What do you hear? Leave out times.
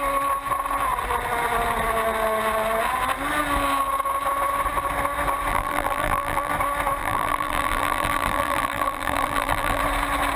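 Motor of a Miss Geico RC racing catamaran running at full speed with a steady high-pitched tone over the hiss of spray and wake.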